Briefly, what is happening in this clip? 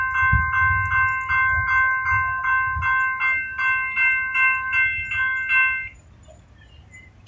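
Railroad grade-crossing warning bell ringing in a quick, even rhythm of clanging strokes over a low rumble.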